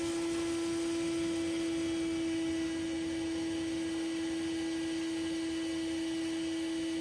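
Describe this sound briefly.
A small 5-gallon shop vac running steadily with its hose held to an RV fresh-water tank's drain pipe, sucking out the remaining water.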